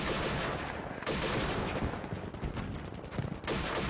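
Airsoft guns firing on full auto in three rapid bursts of about a second each, the first right at the start, the second just after it, the third near the end.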